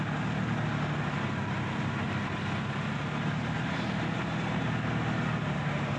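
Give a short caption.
Sonalika DI-50 RX tractor's diesel engine running steadily, heard from the driver's seat, as the tractor drives through a flooded, muddy rice paddy.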